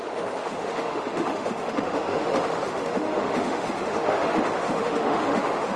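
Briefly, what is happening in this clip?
Passenger train speeding past close by: a dense rushing rumble with a rapid, irregular clatter of wheels over the rails, growing a little louder.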